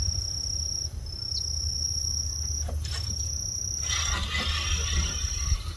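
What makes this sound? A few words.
insect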